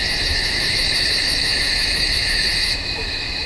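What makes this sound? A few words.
insects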